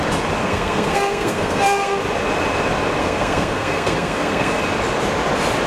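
NYC Subway train running through a tunnel, a steady loud rumble of wheels on the track. About half a second in, the train's horn sounds two short toots. A faint high whine follows for a few seconds.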